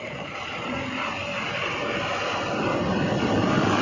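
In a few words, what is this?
backhoe loader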